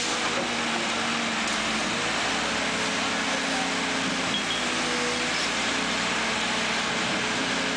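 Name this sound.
backhoe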